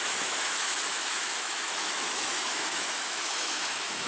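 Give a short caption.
Waves washing in and splashing against rocks along the shore, a steady surf noise that swells a little now and then, with some wind.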